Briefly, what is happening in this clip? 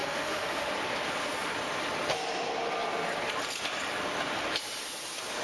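Hydraulic die forging hammer at work on a red-hot blank: a loud, steady hiss, with several sharp knocks at irregular intervals.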